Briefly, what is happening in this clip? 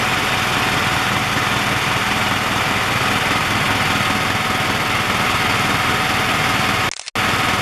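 Cabin noise of a HeliJet Sikorsky S-76 twin-turbine helicopter in cruise: a loud, steady rush of rotor and engine noise with a few constant high turbine tones.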